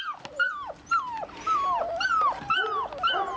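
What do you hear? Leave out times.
Bernese mountain dog puppies whining.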